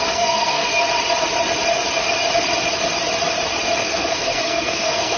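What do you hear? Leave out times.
Horizontal band sawmill running as its blade saws through a log: a steady mechanical hum from the electric motor and spinning band wheels, with a constant high hiss of the cut.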